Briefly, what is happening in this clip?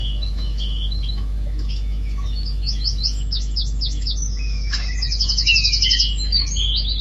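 Woodland songbirds singing, a mix of chirps, whistles and fast trills.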